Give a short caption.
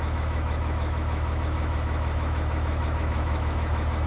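Engine idling steadily: a loud, even, deep drone with no change in speed.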